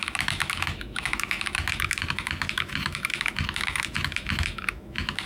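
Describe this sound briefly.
Typing at stock on an Akko PC75B mechanical keyboard: factory-lubed Akko Wine Red switches on a 1.5 mm polycarbonate plate, capped with thick JDA-profile dye-sub PBT keycaps.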